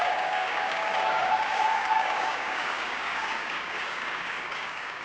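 Concert-hall audience applauding, with a brief held cheer over the clapping in the first two seconds; the applause slowly dies down.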